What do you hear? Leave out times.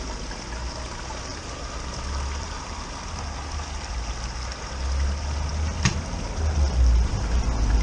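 Steady rush and trickle of running water from a garden pond.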